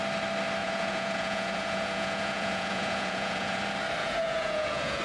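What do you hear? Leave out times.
Nissan 200SX engine run on a rolling road.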